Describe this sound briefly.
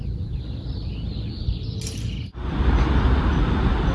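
Outdoor ambience of birds chirping over a low, steady rumble.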